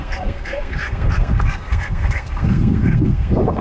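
A dog making a string of short vocal sounds, denser and louder from about halfway through.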